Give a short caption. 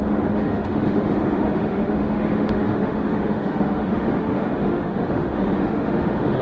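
Steady engine and tyre drone inside a car's cabin while it cruises along a highway, with a low hum that holds one pitch.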